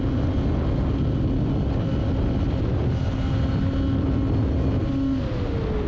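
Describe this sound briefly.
Snowmobile engine running at high revs, around 8000 rpm.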